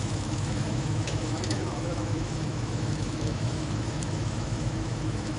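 Steady low rumble of a running commercial gas grill and kitchen ventilation, with a couple of faint clicks a little over half a second in.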